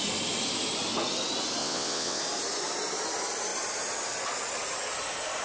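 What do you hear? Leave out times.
Band sawmill cutting through a large mango wood log: a steady whining machine hum with a strong high hiss.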